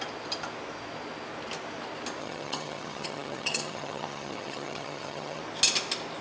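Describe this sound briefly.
Irregular metal clinks and knocks as a hydraulic motor is worked by hand onto its mounting flange and shaft coupler on a feed wagon's conveyor drive.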